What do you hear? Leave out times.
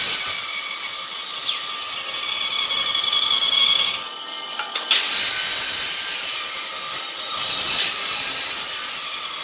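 Band saw running and cutting a long curve through a thick wooden block: a steady sawing noise with a faint high whine that comes and goes.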